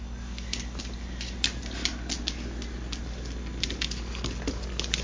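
Scattered light clicks and taps at an irregular pace, from a rat terrier at play with a HexBug toy on a hard floor, over a steady low hum.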